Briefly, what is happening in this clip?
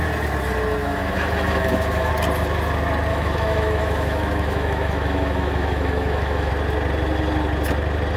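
Antonio Carraro TC5800f compact tractor's diesel engine running steadily under load while driving an offset flail mower through grass.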